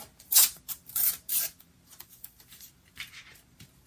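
Washi tape being torn by hand: three short, quick rips in the first two seconds, then faint paper handling.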